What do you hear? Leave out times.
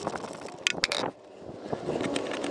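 Ratchet wrench clicking and knocking against metal as the cartridge oil filter housing cap of a 2014 Chevy Sonic is loosened and unscrewed.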